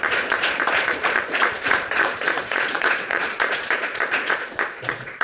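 Audience applauding with many hands clapping, dying away near the end.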